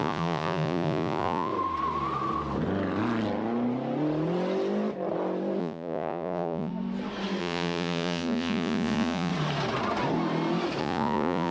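Lancia Delta HF Integrale rally car's turbocharged 2.0-litre four-cylinder engine at full effort, revs rising and falling repeatedly through gear changes and braking. A brief high tyre squeal sounds about two seconds in.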